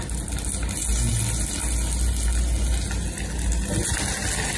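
Onions and freshly added tomato slices frying in hot oil in a large karahi, a steady sizzling hiss over a low, steady rumble.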